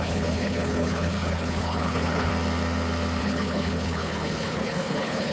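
Hoover Decade 80 upright vacuum cleaner running steadily with a low hum and vibration, which the owner puts down to brushroll bearings worn by carpet freshener powder. The lowest part of the hum weakens a little about four seconds in.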